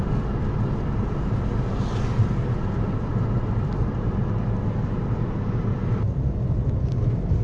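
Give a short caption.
Car cabin noise while driving: a steady low engine and road rumble heard from inside the car.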